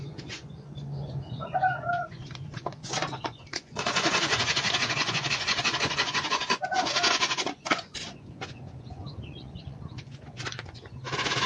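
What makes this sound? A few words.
handsaw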